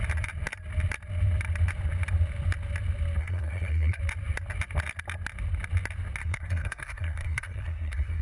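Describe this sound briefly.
Airflow rushing over a camera mounted on a hang glider's wing in flight: a loud, steady low rumble of wind on the microphone, with constant crackling buffets.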